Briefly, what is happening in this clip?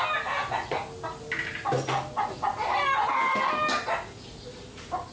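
Chickens clucking in long runs of rapid calls, with a rooster crowing now and then.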